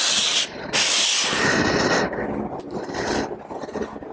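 Cast-iron sole of a Sargent No. 400 series hand plane being lapped on oiled 400-grit sandpaper. There are two long gritty rubbing strokes over the first two seconds, then fainter, fading scraping.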